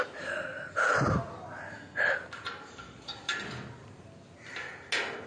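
A boy's breaths and gasps close to the phone's microphone, in a few short bursts, the loudest at the start and about a second in, with a few sharp handling clicks between.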